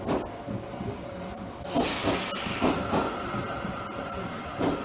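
Odakyu Romancecar MSE passing on the adjacent track, its wheels clunking in pairs over the rail joints and points, over a steady hum. A loud burst of hiss starts about two seconds in and fades away.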